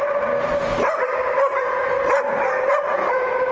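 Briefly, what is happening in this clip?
A pack of dogs barking and yipping over one another in a continuous din.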